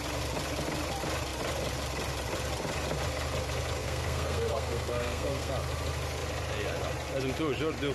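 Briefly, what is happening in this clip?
Renault Symbol 1.2 petrol engine idling steadily while it is being checked with a pressure gauge for a hard-starting fault.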